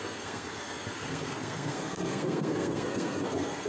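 Steady rain falling, with a roll of thunder that builds from about one and a half seconds in and is loudest near the end.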